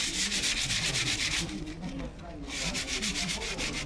Handyman is cleaning the rust from the kiosk (jaak sova)